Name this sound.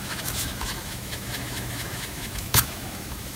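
eraser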